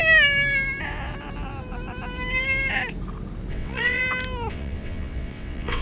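Tabby cat meowing while being stroked: one long, drawn-out meow of about three seconds, then a second, shorter meow about three and a half seconds in.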